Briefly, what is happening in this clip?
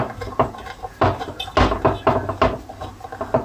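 Irregular metallic clicks and knocks as a hex key turns bolts into a chainsaw's metal crankcase halves and clinks against the case. There are about a dozen sharp ticks.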